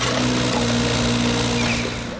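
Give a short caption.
Kubota KX008 micro excavator's small diesel engine running steadily.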